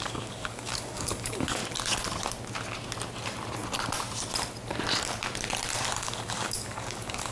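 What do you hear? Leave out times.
Raw collard green leaves crinkling and rustling in faint, scattered crackles as a vegetable-filled wrap is folded and rolled by hand on a wooden cutting board.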